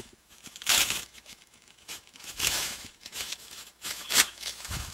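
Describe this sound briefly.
Packing tape and wrapping being torn and crinkled off a parcel in several short bursts.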